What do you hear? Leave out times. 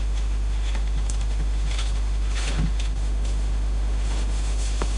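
Light clicks and taps of bamboo poles being handled as they are fitted and lashed onto a hut's roof frame.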